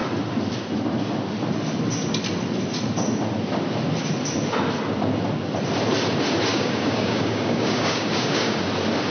Myrtle Ave, Brooklyn, NY, USA - M Train, windy night
Sounds of wind inside the M train. Train announcements.
Leaving the train at Forest ave.